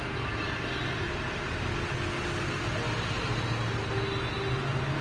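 Vehicle engine running as a pickup truck drives slowly past, a steady low hum that grows a little louder about halfway through.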